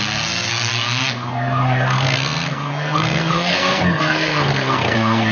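Demolition derby cars' four-cylinder engines running and revving. Over them, from about a second in, comes a fast, repeating falling wail, about three times a second, like a siren yelp. Near the end this gives way to a steady high tone.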